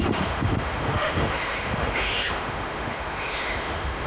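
Ducks quacking: a loud harsh call just after the start, then fainter calls, with another about two seconds in.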